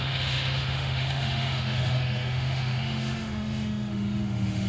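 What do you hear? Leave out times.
Supercharged mega truck engine revving hard through a mud bog, its pitch climbing and falling again and again.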